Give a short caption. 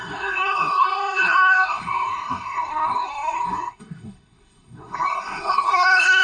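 Cat yowling at another cat face to face.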